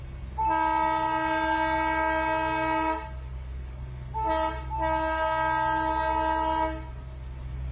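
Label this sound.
train whistle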